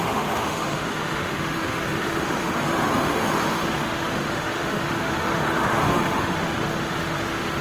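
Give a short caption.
LiAZ-5293.54 city bus: its engine idling, heard from inside the bus.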